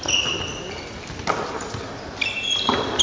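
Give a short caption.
Basketball play on a gym floor: sneakers squeal in short, high squeaks as players cut and stop, and there are a few sharp thuds from the ball bouncing and from feet landing.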